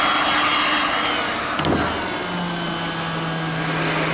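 Electric heat gun blowing hot air over PVC tarpaulin with a steady rush of air and a faint motor whine that fades after about a second. Just under two seconds in there is a single knock as the gun is set down on the table, and then a low steady hum.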